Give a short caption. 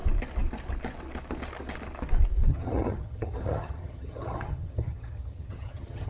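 Pumpkin muffin batter being stirred by hand in a mixing bowl: uneven scraping and rubbing with irregular dull thumps.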